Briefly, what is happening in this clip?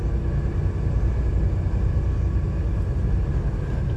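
Volvo B7TL double-decker bus's six-cylinder diesel and drivetrain heard from the upper deck while the bus is under way: a steady, deep rumble with road noise.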